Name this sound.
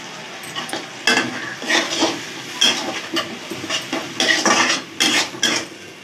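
stirring pan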